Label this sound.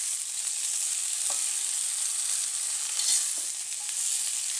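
stir-frying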